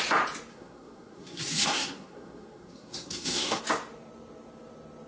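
Chef's knife chopping celery stalks on a wooden cutting board: three short runs of quick knocks of the blade on the board, with pauses between them.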